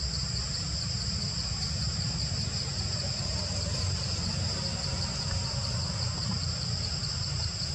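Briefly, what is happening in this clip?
Steady, high-pitched insect chorus with a fast pulsing texture over a low rumble.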